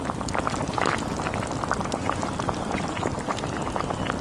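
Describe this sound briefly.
Lamb stew simmering in a clay tagine, a soft steady bubbling full of small pops, with a few sharper pops.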